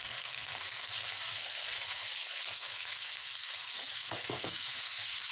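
Chopped leeks and carrots sizzling steadily as they fry in hot coconut oil in a pan. A spatula stirs them, giving a few light scrapes and clicks from about three and a half seconds in.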